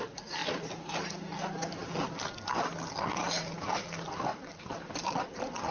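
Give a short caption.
Close-up crunching and chewing of fuchka: crisp hollow puri shells, dipped in tamarind water, bitten whole. Many short crunches run throughout.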